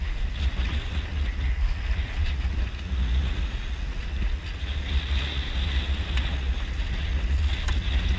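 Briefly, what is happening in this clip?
Wind buffeting the microphone aboard a sailboat under sail, a steady low rumble that rises and falls with the gusts, with a hiss of wind and water over it.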